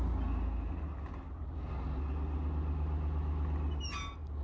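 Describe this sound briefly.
Chieftain tank's Leyland L60 two-stroke opposed-piston multi-fuel engine running as the tank is manoeuvred, revving up and falling back several times.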